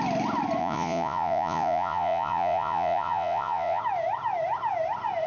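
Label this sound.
ambulance siren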